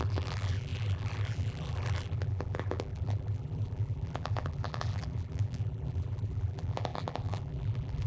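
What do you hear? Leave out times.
Fingernails tapping and scratching on a cardboard tarot deck box, in irregular crisp taps and short scratchy runs, over a steady low hum.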